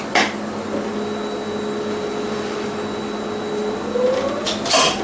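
Steady hum inside an electric train's driver's cab, with a thin whine that holds one pitch and then rises from about three and a half seconds in, as the train's electric drive picks up speed. Two sharp clicks at the start and a louder click about four and a half seconds in.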